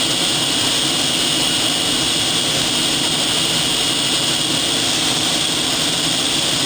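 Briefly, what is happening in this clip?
Military jet in flight heard from inside the cockpit: steady engine and airflow noise with a constant high whine.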